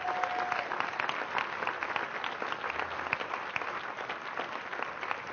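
Large crowd applauding, dense clapping that slowly fades toward the end.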